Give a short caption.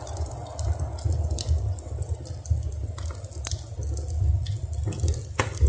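Wood fire crackling in a wood stove's firebox: faint, irregular small pops and ticks from the burning split logs, over a low steady hum.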